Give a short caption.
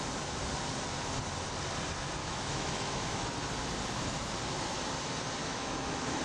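Hyd-Mech S-25P swing-frame horizontal band saw running and cutting rectangular metal tubing under flowing coolant: a steady, unbroken machine noise with faint steady tones.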